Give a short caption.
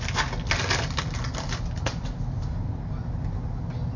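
Trading cards clicking and snapping as they are thumbed through and sorted by hand.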